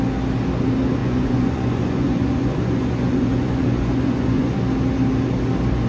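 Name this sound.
train door buzzer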